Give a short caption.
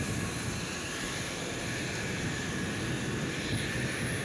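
Airliner jet-turbine noise: a steady high whine over a loud rushing hiss, with an uneven low rumble that swells and fades.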